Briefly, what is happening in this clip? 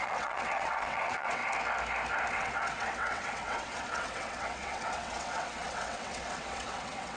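O gauge model trains running on the layout track: a steady rhythmic clatter of wheels and rails.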